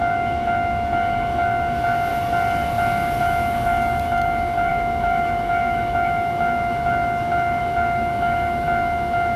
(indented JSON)
{
  "title": "Jianguo E. Rd., Taoyuan Dist. - Railroad Crossing",
  "date": "2017-07-27 09:46:00",
  "description": "Next to the railroad track, Cicada and Traffic sound, The train runs through\nZoom H2n MS+XY",
  "latitude": "24.99",
  "longitude": "121.32",
  "altitude": "100",
  "timezone": "Asia/Taipei"
}